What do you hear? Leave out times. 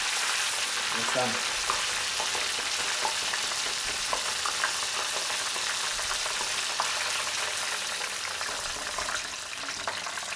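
Flour-coated squid rings deep-frying in hot oil in a saucepan.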